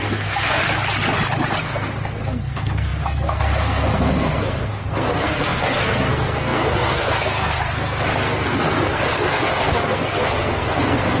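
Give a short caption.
Wind noise on the microphone: a fluctuating rushing sound over a steady low rumble.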